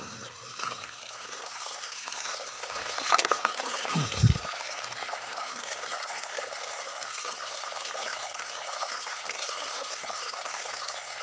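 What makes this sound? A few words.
river water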